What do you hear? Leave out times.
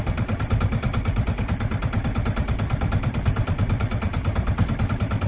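Small outrigger fishing boat's engine running steadily at low revs, a fast even chugging with no change in speed.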